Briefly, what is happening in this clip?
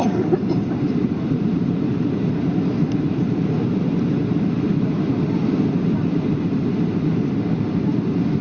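Steady cabin drone of a Boeing 737-700 on final descent, engine and airflow noise heard from a window seat.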